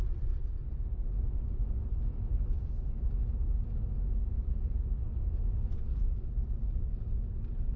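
Jeep Wrangler driving along a paved road, heard from inside the cabin: a steady low rumble of engine and tyre noise.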